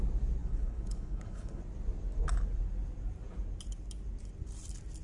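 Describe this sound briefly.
A metal spoon scooping roasted coffee beans out of a glass jar.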